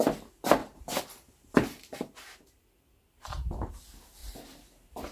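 Footsteps on a laminate floor, a handful of short knocks about two a second, followed about three and a half seconds in by a brief low rumble.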